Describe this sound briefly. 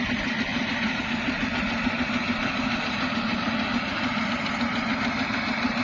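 Single-cylinder diesel engine of a two-wheel walking tractor running steadily at idle, with an even chugging pulse.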